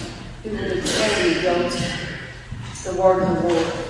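A woman's voice reading aloud over a microphone.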